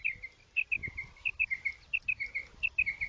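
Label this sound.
quail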